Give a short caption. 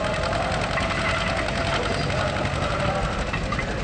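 A John Deere B's two-cylinder engine working hard under load as the tractor pulls a weight-transfer sled, with a steady, rapid, even exhaust beat.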